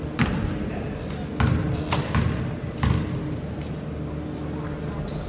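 Basketball bounced on a hardwood gym floor about five times at an uneven pace during a free-throw routine. Near the end come short high squeaks of sneakers on the court.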